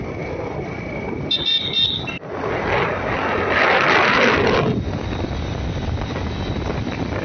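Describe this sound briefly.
Motorcycle riding along a road: steady engine rumble mixed with wind rushing over the microphone.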